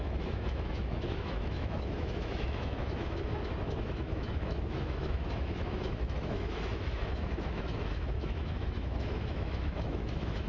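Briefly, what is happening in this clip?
Intermodal freight train's trailer-carrying flatcars rolling past at close range: a steady, unbroken rumble of steel wheels on the rails.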